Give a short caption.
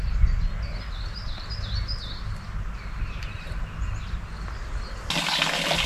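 Small birds chirping in quick repeated calls over a low rumble.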